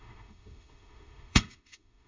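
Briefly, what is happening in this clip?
A boat's outboard motor runs at a low, steadily pulsing idle.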